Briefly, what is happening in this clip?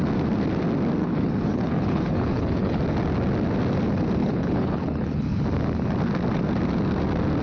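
Baby Ace light airplane in flight: its engine drones steadily under heavy wind rushing over the open cockpit and the microphone.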